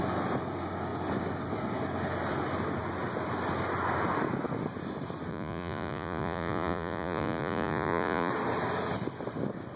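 Wind rushing over the microphone of a road bike rider moving at speed: a steady rush that swells and eases every few seconds.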